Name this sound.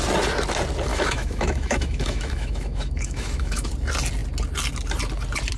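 dog chewing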